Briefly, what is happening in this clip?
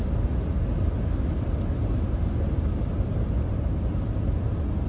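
Steady low road and engine rumble of a car cruising on the highway, heard from inside the cabin.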